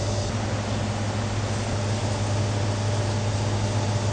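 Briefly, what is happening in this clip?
Steady low hum of kitchen machinery such as an exhaust fan.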